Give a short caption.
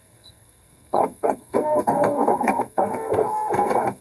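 Baby Lock Accord embroidery machine skipping forward through stitches.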